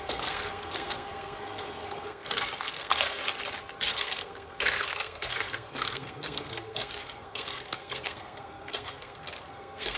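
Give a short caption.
Cooked sea snail shells clicking and clattering against each other and the dish in irregular sharp clicks as the snails are picked up and eaten.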